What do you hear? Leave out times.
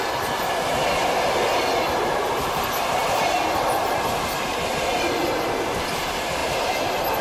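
Škoda-built ChS7 DC electric passenger locomotive approaching and passing close by with a long passenger train.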